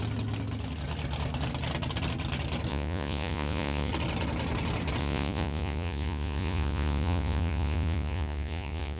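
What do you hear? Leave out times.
Fox-body Ford Mustang drag car's engine running at a low, steady idle.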